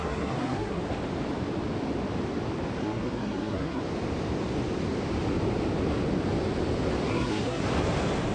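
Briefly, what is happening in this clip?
Sea waves breaking and washing over shoreline rocks.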